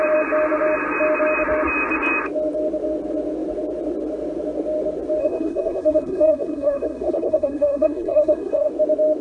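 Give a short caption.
Morse code (CW) received on an ICOM IC-746 HF transceiver: a keyed Morse tone steadily sending over band hiss.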